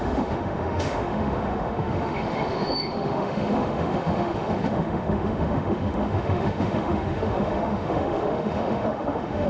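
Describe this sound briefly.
Passenger coaches of a diesel-hauled express train rolling past: a steady, loud rush of wheels on rail, with clickety-clack and a few sharp clanks.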